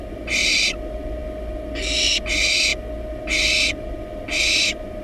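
Barn owl nestling's begging calls: rasping, hiss-like screeches about half a second each, repeated roughly once a second, six in all. A faint steady hum runs underneath.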